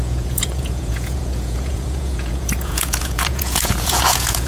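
Chewing a soft-baked protein bar with a crispy topping: a few faint clicks, then a run of crisp crackles over the last two seconds.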